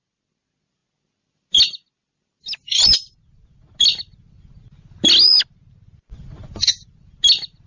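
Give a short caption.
Buff-banded rail calling.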